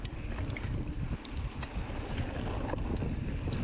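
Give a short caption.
Wind rushing over an action camera's microphone during a fast downhill mountain-bike descent, with the tyres on dirt and the bike rattling and clicking over bumps.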